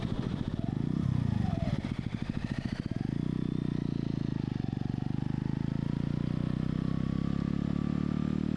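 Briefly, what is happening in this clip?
Mutt Hilts 125's small single-cylinder engine idling.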